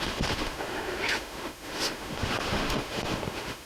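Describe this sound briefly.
Metal conduit being bent in a hand conduit bender, jerked down by the handle: scattered sharp clicks and knocks, with a couple of louder knocks, among scuffing and rustling.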